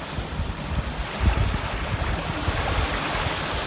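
Small waves washing onto a sandy beach, with wind buffeting the microphone in uneven gusts.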